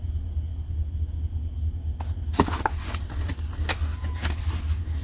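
Paper pages of a book rustling and crinkling as they are handled, starting about two seconds in with a few sharp clicks, over a steady low hum.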